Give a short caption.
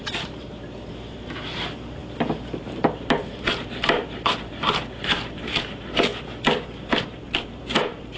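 Kitchen knife dicing a red bell pepper on a cutting board.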